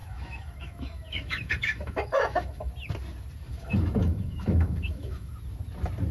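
Rhode Island White chickens clucking in short scattered calls, with one louder squawk about two seconds in, as a hen is being grabbed at. A few dull thumps follow about four seconds in.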